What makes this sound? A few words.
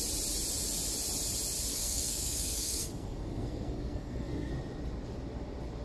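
train air release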